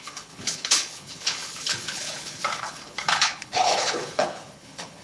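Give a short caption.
A wooden cabinet's door and drawers being opened and handled.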